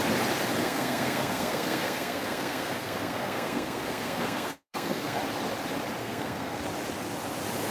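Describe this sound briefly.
Sea water rushing and splashing along the hull of a moving boat, with wind buffeting the microphone.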